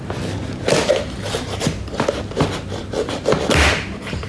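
A knife cutting the tape seals on a cardboard LEGO box, with scattered clicks and scrapes as the box is handled and a louder thump near the end.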